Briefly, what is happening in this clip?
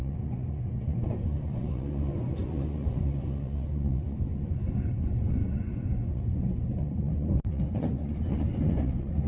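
Running noise of a JR East E353 series limited express electric train heard from inside the carriage: a steady low rumble of wheels on rail, with a few faint clicks.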